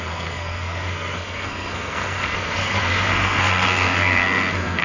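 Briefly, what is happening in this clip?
Heavy diesel trucks with lowbed trailers driving past close by: a steady low engine drone with tyre rush.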